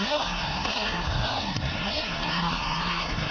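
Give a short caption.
Traxxas Revo nitro R/C monster truck's small two-stroke glow engine running under throttle.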